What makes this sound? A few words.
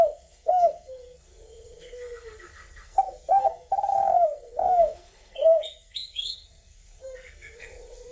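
spotted dove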